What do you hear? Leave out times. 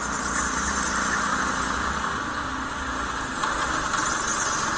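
Racing go-kart running steadily at speed.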